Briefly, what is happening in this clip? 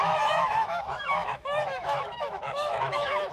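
A flock of domestic geese honking without a break, many calls overlapping, with a brief lull late on.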